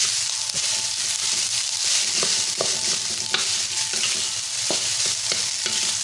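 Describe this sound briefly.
Rice stir-frying in hot oil in a wok: a steady sizzle, with frequent light knocks and scrapes of a wooden spatula against the pan as the rice is tossed.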